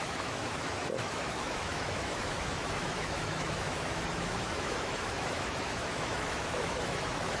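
Steady hiss of heavy rain falling, with one brief sharp knock about a second in.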